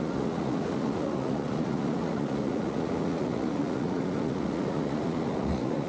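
Fast river current rushing over rocks: a steady, unbroken sound of whitewater.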